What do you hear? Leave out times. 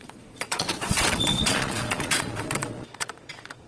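Light clicks and knocks from a handheld camera being carried through a doorway, with a door handled along the way.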